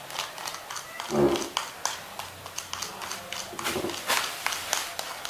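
Irregular light clicks and taps of a plastic toy knife and toy fruit being handled and cut, the sharpest about four and four and a half seconds in. A child's brief voice sounds twice.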